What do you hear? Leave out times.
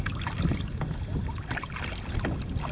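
Double-bladed kayak paddle stroking through river water, splashing and dripping, with wind noise on the microphone.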